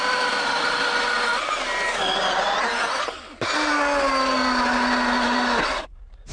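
Milwaukee M18 FUEL brushless cordless chainsaw cutting through a log, the chain tearing wood while the motor whines under load. It breaks off briefly a little over three seconds in, runs through a second cut with a steadier whine, and stops near the end.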